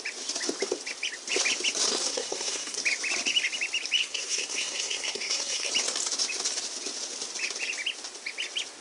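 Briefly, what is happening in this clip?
Week-old ducklings peeping faintly in short high cheeps that come in runs, over a rustle of wood shavings as they scurry about the brooder floor.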